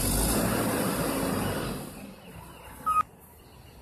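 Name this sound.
garbage truck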